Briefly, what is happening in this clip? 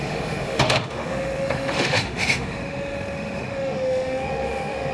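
JCB 3DX backhoe loader running steadily with a high, constant whine, its bucket digging and scraping into sandy soil with occasional sharp knocks.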